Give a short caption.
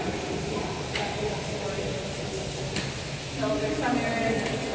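Indistinct voices of several people talking over a steady low hum, with scattered sharp clicks and taps.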